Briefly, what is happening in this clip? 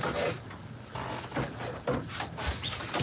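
A string of short knocks, taps and scrapes of objects being handled.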